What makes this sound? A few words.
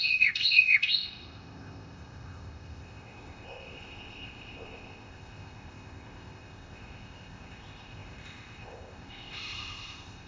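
bird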